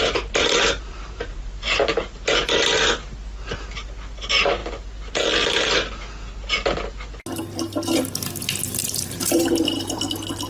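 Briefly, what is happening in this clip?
Stainless steel bowl knocking and scraping on a wooden floor in irregular clanks as a cat bats it with its paw.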